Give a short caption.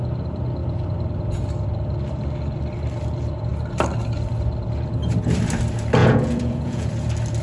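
Compost being shovelled onto a wooden-framed sifting screen over a wheelbarrow, the dirt pouring and rattling through.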